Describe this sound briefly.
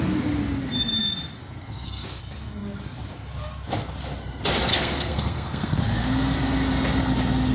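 Automated side-loader garbage truck running.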